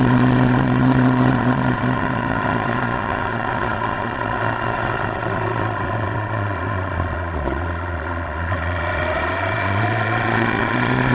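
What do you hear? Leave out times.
Vehicle engine running while descending a hill.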